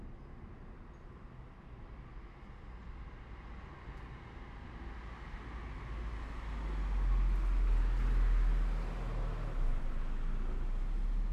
Soundscapes > Urban
OM-08 vs EM272 outdoor - OM-08 version
Outdoor mic comparison : Rycote OM-08 vs Clippy EM272 – EM272 version. For my friend Nico and all of you who might be interested, here is a microphone comparison between Rycote OM-08 and Micbooster Clippy EM272. This is the EM272 version, recorded from my balcony. One can hear a generic suburban atmosphere, with some cars passing by in the street, some people talking (kid and adults), and noises from the surroundings. Mics were placed about 36cm apart. Recorded with zoom H5Studio.
balcony, comparison, OM-08, outdoor, Rycote, street